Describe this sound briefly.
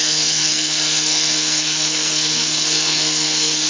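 Hypertherm Powermax 1000 plasma torch cutting half-inch steel plate: a loud, steady hiss of the cutting arc and its air.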